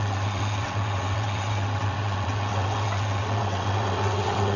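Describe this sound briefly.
Wood lathe running with a steady low hum while sandpaper is held against the spinning wooden spindle, adding a continuous sanding hiss.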